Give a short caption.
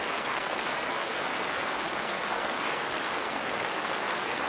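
X'Air microlight engine and propeller running steadily at high power during a static RPM check after the propeller pitch was adjusted. It is a loud, even rushing noise with no clear engine note and no change in speed. The owner finds it reaches only about 5900 rpm, not enough power.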